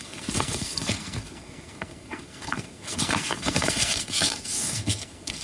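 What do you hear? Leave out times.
Sheet of origami paper being handled and folded on a wooden tabletop: irregular bursts of rustling and crinkling as creases are made and pressed, with a few sharp taps.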